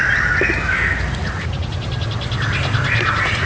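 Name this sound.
bird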